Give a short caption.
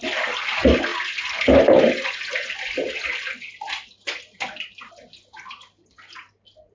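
Kitchen tap running into a steel sink as raw chicken pieces are rinsed in a plastic colander, with scattered rustling and handling clicks.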